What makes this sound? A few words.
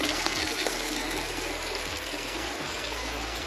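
creek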